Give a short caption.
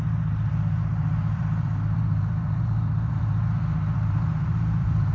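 1950 Farmall M tractor's four-cylinder gasoline engine running at a steady speed as the tractor drives, growing gradually louder as it comes closer.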